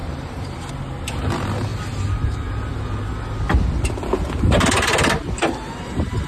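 Handling noises of a person climbing forward inside a minivan to the driver's seat: a sharp knock about three and a half seconds in, then a longer scuffing rustle about a second later, with small clicks between.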